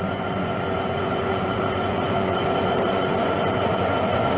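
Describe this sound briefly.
GBRf Class 66 diesel locomotive, its EMD two-stroke twelve-cylinder engine running as it approaches and passes at the head of a train.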